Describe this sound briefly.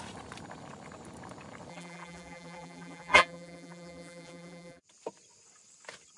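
A pot of food bubbling at the boil over an open wood fire.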